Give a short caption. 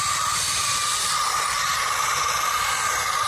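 Radio-controlled scale model tractor working in loose soil.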